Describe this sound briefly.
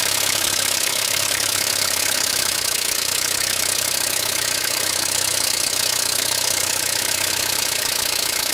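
The reproduction Wright four-cylinder engine of a 1908 Wright Military Flyer running steadily, loud and unbroken, with its propellers turning.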